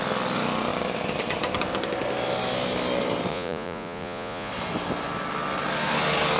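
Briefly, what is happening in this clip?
A stream of motor scooters riding past one after another, their small engines buzzing, with the engine note swelling and fading as each group goes by.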